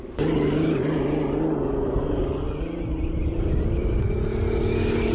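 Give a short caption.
FTX Kanyon 1/10-scale RC crawler's electric motor and gearbox whining steadily at crawling speed, the pitch jumping abruptly several times.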